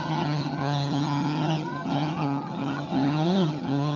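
Several 1/5-scale petrol RC racing trucks' small two-stroke engines running together, their buzz rising and falling in pitch as they rev up and back off around the track.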